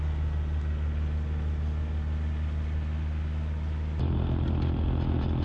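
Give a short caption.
Kioti DK40se tractor's diesel engine running steadily, driving a rear-mounted MK Martin Meteor PTO snowblower as it chews through snow and throws it out the chute.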